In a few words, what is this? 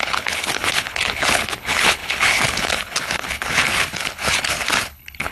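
paper packaging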